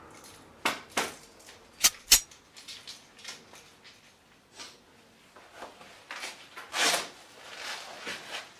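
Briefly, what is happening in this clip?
Gear being handled and fastened.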